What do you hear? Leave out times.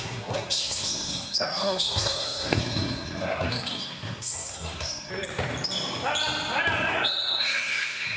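Basketball game sounds in a gymnasium: a ball bouncing repeatedly on the hardwood floor, mixed with players' voices calling out across the court.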